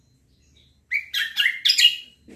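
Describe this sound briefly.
Caged kecial kombo songbird singing in bursts of rapid, repeated chirping notes, broken by short pauses.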